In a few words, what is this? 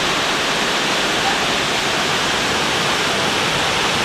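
waterfall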